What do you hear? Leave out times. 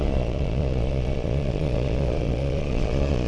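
Riding sound from a Yamaha YZF-R3 at road speed: a heavy, steady rush of wind over the microphone, with the bike's 321 cc parallel-twin engine running underneath, its note drifting slightly up and down.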